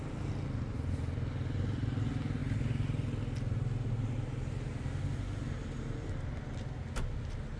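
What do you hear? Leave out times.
Road traffic.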